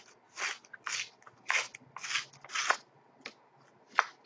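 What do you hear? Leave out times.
A 2010-11 Panini Zenith Dare to Tear trading card being torn apart by hand.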